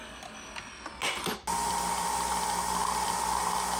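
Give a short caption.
Kitchen handling sounds: a series of separate clicks and clatters of a drinking glass and Nespresso Vertuo coffee capsules being picked out of a drawer.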